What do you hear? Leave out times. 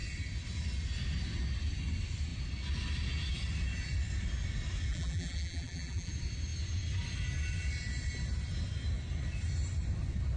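Freight train of hopper and gondola cars rolling past on a curve: a steady low rumble of steel wheels on rail with thin, wavering high squeals from the wheels.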